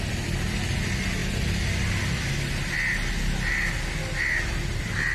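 Outdoor ambience with a steady low rumble. From about halfway through, a bird calls a short note four times, roughly every three quarters of a second.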